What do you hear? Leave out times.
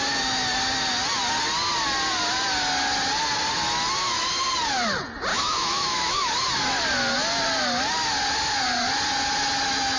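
FPV quadcopter's electric motors and propellers whining, the pitch rising and falling with the throttle.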